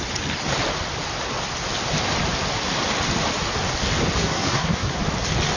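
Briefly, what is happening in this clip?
Strong wind buffeting the microphone in a steady, rumbling rush, mixed with choppy waves washing onto a sandy shore.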